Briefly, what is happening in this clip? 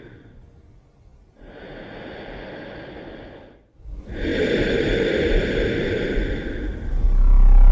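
A man breathing slowly and heavily through a gas mask, four long breaths with short pauses between them.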